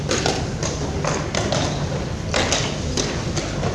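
Plastic chess pieces clacking down on boards and chess clock buttons being pressed during blitz play: short, irregular hollow knocks, several a second, over a steady low room hum.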